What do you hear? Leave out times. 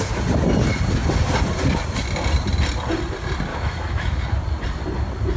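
Freight train cars rolling past, with wheels clacking and knocking over the rail and a faint high wheel squeal.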